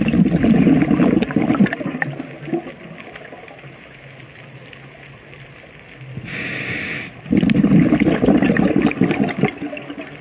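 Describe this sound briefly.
Scuba diver breathing through a regulator underwater. Each breath is a short hiss as air is drawn in.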